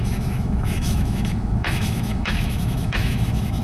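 Chalk writing on a chalkboard: faint scratching of the chalk across the board, with three short taps in the second half as the chalk strikes it.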